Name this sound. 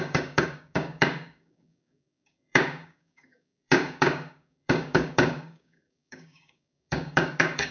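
hammer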